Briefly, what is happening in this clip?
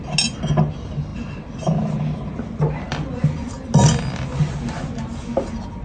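A screwdriver and small metal screws and spacers clicking and clinking against a brass barometer case as the screws are worked out. Scattered light ticks.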